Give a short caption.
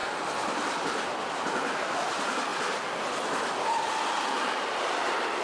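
Intermodal freight train passing close by.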